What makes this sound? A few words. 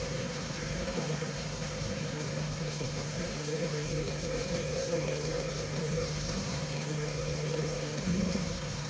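skid steer loader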